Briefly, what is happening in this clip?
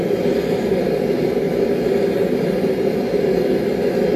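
Forge running loud and steady, a constant rushing noise with no change, while a steel knife blade heats toward hardening temperature ahead of its quench.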